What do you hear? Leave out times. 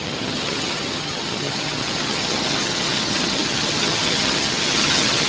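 Wind gusting through tall grass.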